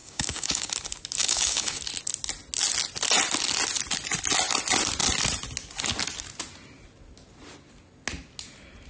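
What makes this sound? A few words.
card pack wrapper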